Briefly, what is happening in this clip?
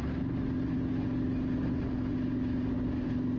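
Dirt late model's GM 602 crate small-block V8 running hard at lap speed, heard from inside the car. The engine note climbs and falls several times as the driver gets on and off the throttle around the track.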